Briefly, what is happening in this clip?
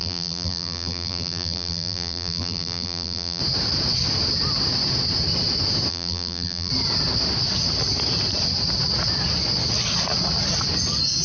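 Insects droning steadily at one high pitch.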